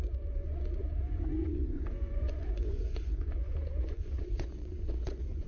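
Mountain bike ride down a bumpy dirt forest trail: steady wind rumble on the microphone with tyre noise, a wavering hum, and several sharp knocks and rattles as the bike hits bumps.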